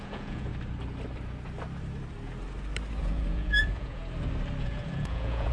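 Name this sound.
car engine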